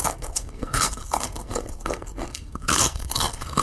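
Close-miked bites and chewing on a spicy curried chicken leg piece: a run of sharp, crunchy bites with wet chewing between them, the loudest at the start and again about three seconds in.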